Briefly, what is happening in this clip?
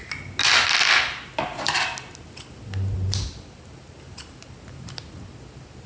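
Lipstick tubes being handled close up: sharp clicks of the metal cases and caps, and scissors snipping off pieces of lipstick.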